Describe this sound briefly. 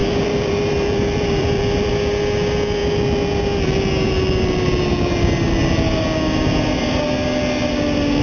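Sport motorcycle engine running hard at track speed.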